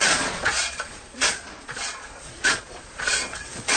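A shovel scraping and turning wet salt as it is roasted, about six sharp gritty strokes at uneven spacing.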